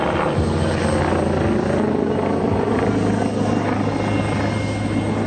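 MBB Bo 105 helicopter flying aerobatic manoeuvres overhead: a steady loud sound of its four-blade rotor and twin turboshaft engines, the low rotor tone shifting slightly in pitch as it manoeuvres.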